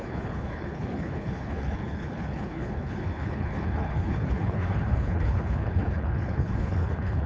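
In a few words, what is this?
jet engine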